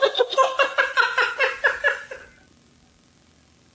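Young men laughing hard in a quick run of "ha-ha" pulses, about four a second, that breaks off a little under two and a half seconds in.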